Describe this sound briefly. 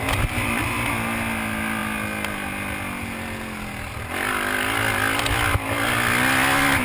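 Suzuki DR-Z400's single-cylinder four-stroke engine revving up and down over and over as the throttle is opened and shut through turns and jumps, under a rushing noise, with a few sharp knocks.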